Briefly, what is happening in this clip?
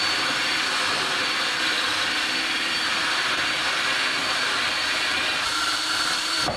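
Cordless drill spinning a diamond hole saw through wall tile, a steady grinding whine.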